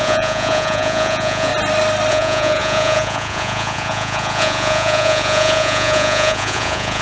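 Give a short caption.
Small petrol engine of a walk-behind lawn corer running steadily as the machine is pushed across the lawn, punching plugs out of the turf.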